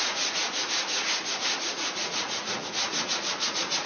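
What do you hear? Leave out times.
Hand block sanding of body filler on a truck cab's rear panel with 80-grit paper on a sanding block, taking out 36-grit scratches: steady, rapid back-and-forth scraping strokes.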